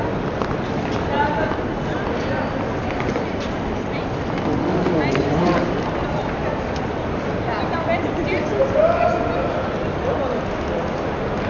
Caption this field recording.
Atmosphere in the main station hall of Utrecht. Steps, suitcases, voices, anouncements of the international train to Düsseldorf. Recorded with DR-44WL.